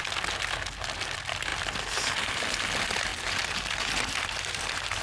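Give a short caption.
Steady crackling hiss like rain, swelling and fading, with a faint low hum underneath.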